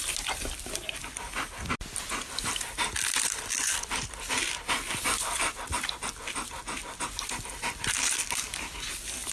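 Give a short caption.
Bernese mountain dog panting steadily.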